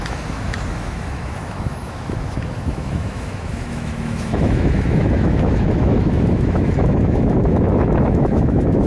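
Wind buffeting the microphone of a phone carried on a moving bicycle, a low rushing rumble with traffic noise underneath; it jumps sharply louder about halfway through and stays loud.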